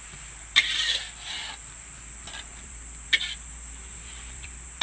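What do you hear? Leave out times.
Steady high-pitched drone of insects, crickets or cicadas, with a handful of sharp knocks and clatters scattered through it.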